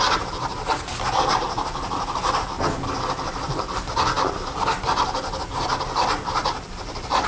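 A Pelikan M600 fountain pen's 14k gold fine nib writing fast cursive on slightly textured paper: a faint, irregular run of short scratchy strokes. The light scratchiness comes from the paper's texture, not from a scratchy nib.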